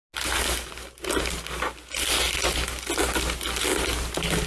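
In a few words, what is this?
plastic bag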